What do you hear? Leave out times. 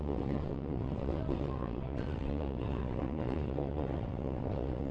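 Interior running noise of a Shimabara Railway diesel railcar on the move: a steady, loud rumble of the engine and the wheels on the track.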